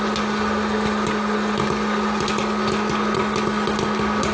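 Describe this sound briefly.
Hot-air popcorn popper running, its fan giving a steady hum and rush of air, while kernels pop in many scattered, irregular sharp cracks.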